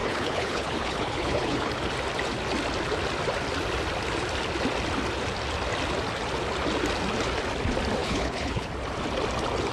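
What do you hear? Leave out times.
River water flowing steadily, an even rushing noise with no break.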